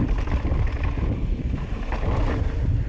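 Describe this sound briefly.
Mountain bike descending a dirt trail: tyres rolling over dirt and rock and wind rushing over the mic, with a few knocks and rattles from the bike.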